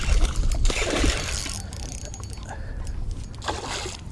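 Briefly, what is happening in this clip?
Wind buffeting the microphone in a continual deep rumble, with three short rushes of hissing noise.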